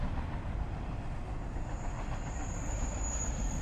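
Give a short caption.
Diesel locomotive engine idling with a steady deep rumble.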